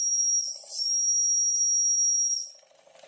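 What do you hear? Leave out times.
Wilesco model vertical-boiler steam engine running steadily.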